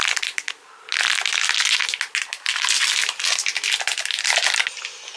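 Plastic sweet packaging crinkling and crackling as it is torn and wrestled open, in two long stretches with a short break about half a second in, dying away near the end.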